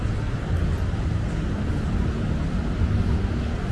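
Steady low rumble of street traffic, with no distinct event standing out.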